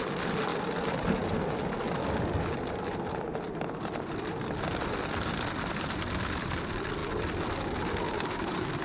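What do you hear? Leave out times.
Jeep Wrangler JKU's engine running as it drives slowly over a wet gravel trail, under a steady rush of wind and rain noise.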